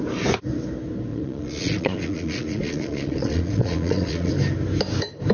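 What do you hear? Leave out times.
A spoon stirring starch slurry in a small glass bowl, clinking and scraping against the glass in many short strokes, over a steady low hum.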